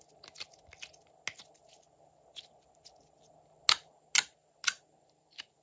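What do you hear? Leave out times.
Plastic slime palette and containers being handled: a quick run of light clicks and taps.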